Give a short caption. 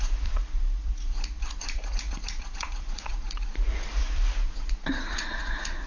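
Metal hairdressing scissors, thinning shears among them, snipping close to the microphone in quick runs of several snips with short pauses between.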